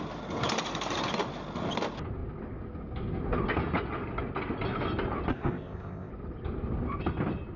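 New Idea inline small square baler running at work: a loud, continuous mechanical clatter with repeated sharp clanks from its moving parts.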